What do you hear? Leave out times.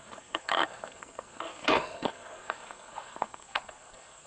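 A few light clicks and knocks.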